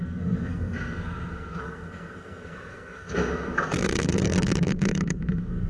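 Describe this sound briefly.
Impacts of a padel rally close to the camera.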